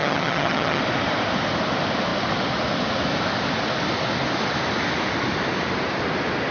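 A river in flood rushing through rapids: a steady noise of churning water that does not change.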